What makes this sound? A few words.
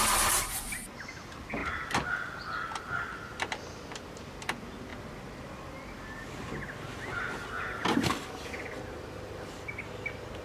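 car engine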